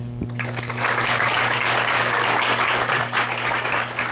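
Audience applauding: the clapping starts about a second in, is fullest for the next couple of seconds, then thins and fades.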